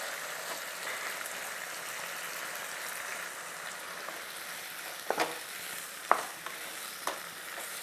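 Chicken pieces sizzling in oil in a kadai as ground masala paste is added and stirred in with a wooden spatula. About four sharp knocks of the spatula, roughly a second apart, come in the second half.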